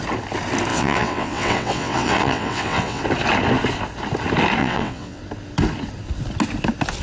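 A load of boiled crawfish, with corn and potatoes, sliding and rattling inside a plastic ice chest as it is tipped and shaken to coat them in seasoning. About five and a half seconds in, a sharp knock as the chest is set back down, then a smaller one.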